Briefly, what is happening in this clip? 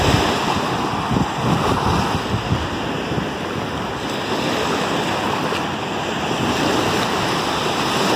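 Small Gulf of Mexico waves breaking just offshore and washing up the sand.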